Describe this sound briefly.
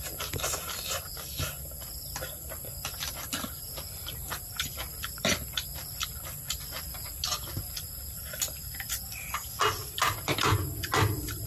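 Scattered light clicks and clinks of a metal fork and spoon tossing papaya salad in a bowl.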